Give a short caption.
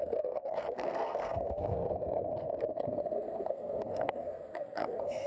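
Scuba diver breathing underwater through a regulator.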